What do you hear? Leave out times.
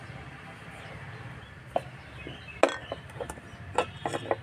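Hands-on food preparation with a stainless steel bowl and a wooden chopping board: scattered sharp knocks, taps and clinks as the mixture is worked in the bowl and chopped nuts are handled on the board.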